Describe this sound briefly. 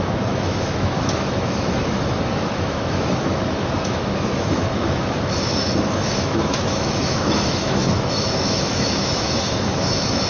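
Interior running noise of a Sydney Trains H set (OSCAR) double-deck electric train: steady rumble and rattle of the carriage on the rails.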